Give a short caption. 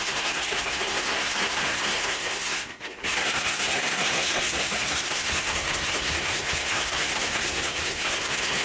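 Sponge scrubbing a wet bathtub surface: a steady, rough rubbing that stops briefly a few times.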